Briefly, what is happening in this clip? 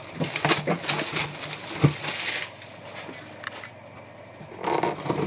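Cardboard box being handled and opened and foil-wrapped trading card packs rustling and crinkling, a dense run of short clicks and rustles with a few quieter pauses.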